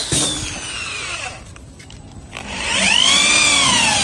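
Corded electric drill boring a stopped hole in laminated board with a dedicated bit: the motor winds down over the first second and a half. After a short pause it spins up and back down again.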